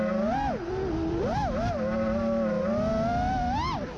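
FPV freestyle quadcopter's electric motors and propellers whining, the pitch swinging up and down as the throttle changes. Near the end the pitch climbs sharply, then drops away briefly with a dip in level.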